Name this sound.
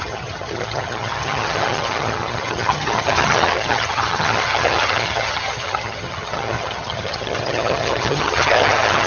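water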